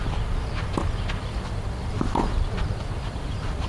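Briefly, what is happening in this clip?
Tennis ball struck back and forth with rackets in a rally.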